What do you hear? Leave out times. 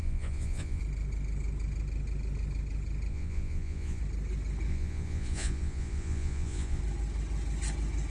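1957 Buick's V8 engine idling steadily.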